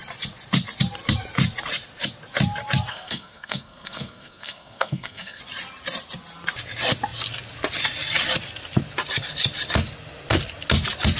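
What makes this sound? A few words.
knocking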